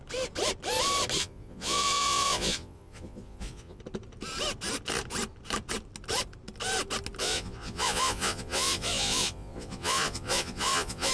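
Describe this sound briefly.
Small electric drill run in many short trigger bursts, each a brief whine.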